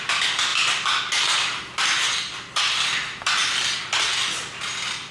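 Toddler's toy roller skates clacking on a hardwood floor as he steps and shuffles: about a dozen sharp clatters at irregular intervals, each dying away quickly.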